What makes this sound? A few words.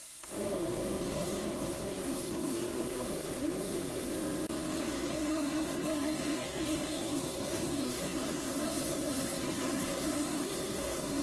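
router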